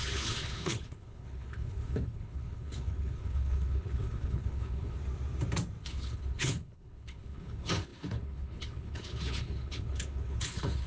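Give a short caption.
Cordless drill driving screws into the plastic ceiling assembly of a camper's roof air conditioner: a short run of the drill and many scattered clicks and knocks of the driver and plastic, over a steady low rumble.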